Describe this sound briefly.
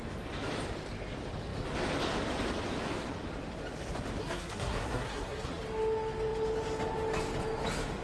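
Freight train of autorack cars rolling past at close range: a steady rumble of wheels on rail with repeated clicks over the rail joints.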